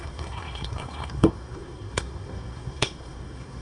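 Brewed tea being poured into a plastic cup for about a second, a short splashing trickle that stops, followed by three sharp clicks.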